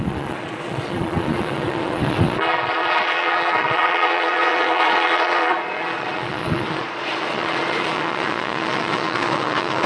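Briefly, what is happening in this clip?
CN freight train approaching and passing.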